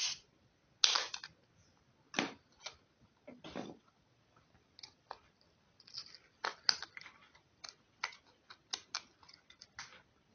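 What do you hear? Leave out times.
Small screwdriver clicking, tapping and scraping against a mobile phone's plastic frame and internal parts as the phone is taken apart: scattered sharp clicks with short gaps between.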